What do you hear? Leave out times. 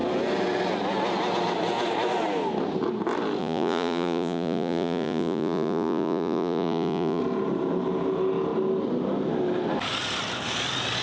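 Car engine revving hard, its pitch swinging up and down again and again as during drifting or a burnout.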